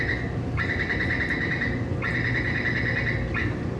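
Metro door-closing warning beeper sounding rapid high beeps in three bursts of about a second each, signalling that the train and platform doors are closing. A single sharp knock comes near the end.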